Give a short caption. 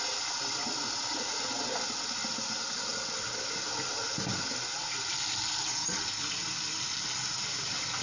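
Kitchen faucet running steadily into a sink while a plastic blender jar is rinsed under the stream, with a few knocks along the way.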